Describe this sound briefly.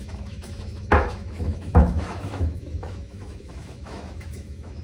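A dog sniffing and moving about while searching for a scent.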